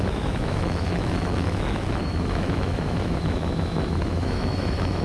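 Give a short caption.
Multirotor drone's motors and propellers buzzing steadily, heard close up from the drone itself, with a high whine that wavers up and down in pitch as it manoeuvres.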